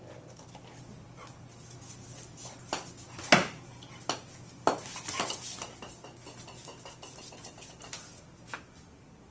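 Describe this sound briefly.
A golf ball batted about by a dog, clacking and skittering on a tile floor: a scattered string of sharp clicks and knocks.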